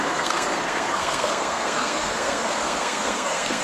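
Stream water running steadily, a continuous rush of water.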